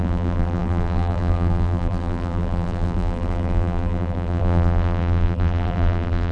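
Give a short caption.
Steady city street noise: a deep, continuous rumble of avenue traffic with a few faint distant sounds over it.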